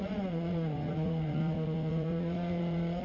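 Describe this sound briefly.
A bilcross race car's engine heard from inside the car, driven hard.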